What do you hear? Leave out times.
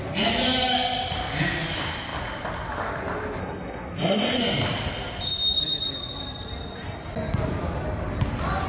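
Basketball being dribbled on a hardwood gym floor during play, with players' and spectators' voices echoing in the hall.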